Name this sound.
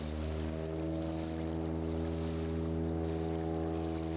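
propeller plane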